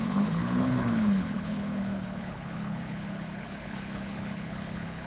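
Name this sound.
car engine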